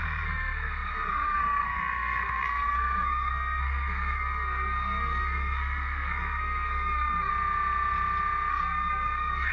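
Electric motor and propeller whine of a Parkzone Radian Pro RC glider, heard from the onboard camera: the pitch falls at the start and holds nearly steady, then drops out briefly about nine seconds in before rising again with the throttle. A steady low wind rumble on the microphone runs under it.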